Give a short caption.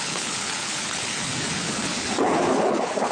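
Heavy rain pouring onto standing water and grass, with storm runoff streaming across the ground.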